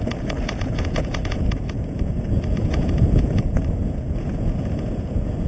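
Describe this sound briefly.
Mountain bike riding fast down a rocky dirt trail: steady low rumble of tyres over gravel and stones mixed with wind on the microphone, broken by frequent small knocks and rattles from the bike.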